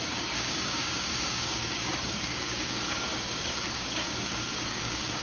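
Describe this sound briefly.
Steady machine noise of a running bottle conveyor line: plastic slat-chain conveyors and a stainless accumulation turntable moving empty plastic bottles, a constant hiss over a low hum with no distinct knocks.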